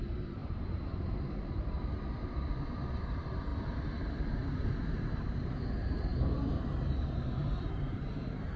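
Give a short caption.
City street traffic.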